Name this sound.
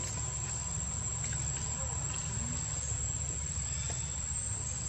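insect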